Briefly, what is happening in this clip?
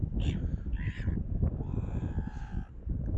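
Red-billed gulls giving a string of harsh squawking calls, about half a dozen.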